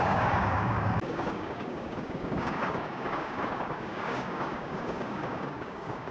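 A car passes close by with a rush of tyre and engine noise, cutting off abruptly about half a second in to steady road traffic and wind noise heard from a moving bicycle.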